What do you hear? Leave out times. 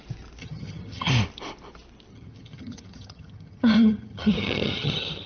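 Close-miked chewing and crunching.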